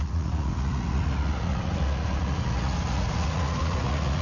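Off-road vehicle engine running steadily and loudly, with a faint thin whine held through it.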